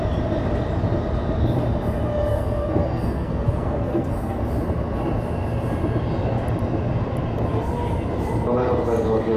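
Electric commuter train running along the track, heard from inside the front car: a steady rumble of wheels on rail with a faint steady whine.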